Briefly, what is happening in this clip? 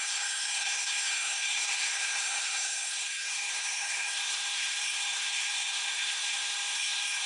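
Metal lathe running under cut with a steady high-pitched whine and hiss as the tool faces and turns a metal disc blank.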